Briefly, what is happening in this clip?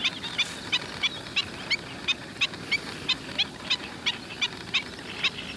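Pied avocet calls.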